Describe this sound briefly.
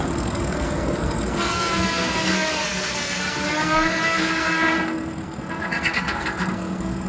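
Large steam-tractor-driven circular sawmill blade cutting through a log.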